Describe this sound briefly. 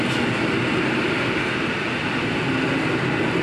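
Electric commuter train passing over a level crossing.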